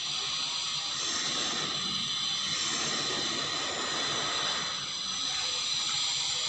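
Steady room noise: an even hiss with a faint low hum underneath, unchanging throughout.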